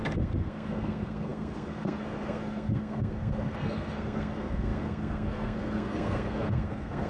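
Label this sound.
wind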